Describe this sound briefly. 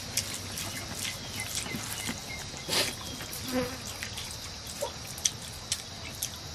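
Close eating sounds: a hand squishing and mixing rice and curry on a banana leaf.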